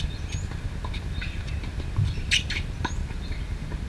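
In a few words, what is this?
tennis ball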